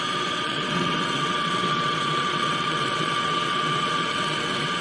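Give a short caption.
Spindle of a DIY CNC lathe running at speed, a steady high-pitched motor whine that has just finished spinning up, its upper tones wavering slightly a couple of times.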